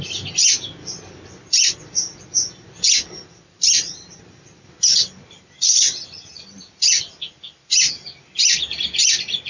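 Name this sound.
sunbird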